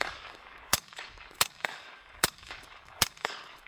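Suppressed IWI Tavor X95 5.56 rifle firing a steady string of semi-automatic shots through a Dead Air Sierra 5 suppressor, about one shot every three-quarters of a second. Each shot is followed a moment later by a fainter crack.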